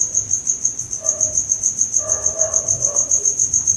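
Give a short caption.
A cricket chirping steadily in a fast, even pulsing trill.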